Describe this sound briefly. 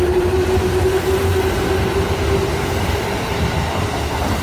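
JR West 221 series electric train, two sets coupled, pulling away and accelerating past the platform. Its motor whine rises steadily in pitch and its wheels clack over the rail joints.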